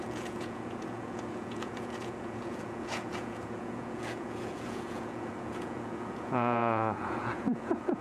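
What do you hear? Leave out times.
Steady electrical hum of shop equipment, with faint scratching as film is peeled off a machine's label plate.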